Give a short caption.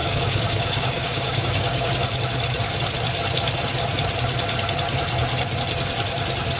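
Handheld power drill running steadily with a 1/4-inch glass bit grinding into 6 mm glass: a held whine with a slight waver over a strong high hiss, without a break.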